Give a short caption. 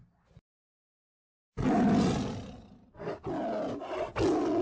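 Lion roaring.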